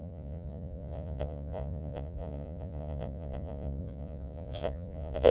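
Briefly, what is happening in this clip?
Road bike moving over asphalt, heard through a bike-mounted camera: a steady hum with frequent clicks and rattles from the mount.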